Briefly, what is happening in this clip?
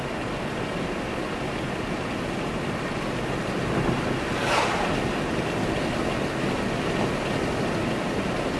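Car driving on an open road, heard from inside the cabin: steady tyre and road noise with the engine's hum.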